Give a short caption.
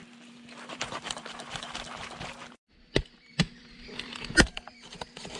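Knife cutting through the head of a large fish: cutting and scraping through flesh and bone, with a few sharp chops into the board.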